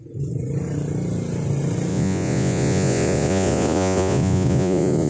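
A motor vehicle's engine passing close by on the street, growing louder to a peak about four seconds in, then easing off slightly.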